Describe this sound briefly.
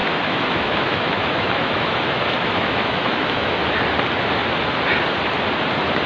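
Heavy rain falling, a steady hiss, with a few brief sharp taps scattered through.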